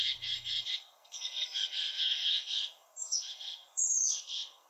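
Small birds chirping: bouts of rapid, high-pitched note trains with short gaps between them, and a few sharp down-slurred notes about four seconds in.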